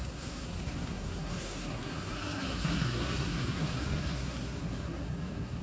Soundscapes > Urban
Bus leaving bus stop (1)
Bus leaving the bus stop. Rusty sound of gravel on the road, background street noise, revving engine. Recorded with Samsung galaxy A33 voice recorder. Recorded on afternoon winter in Tampere, Finland.